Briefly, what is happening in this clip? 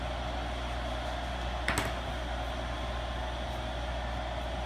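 Steady background hiss of room noise.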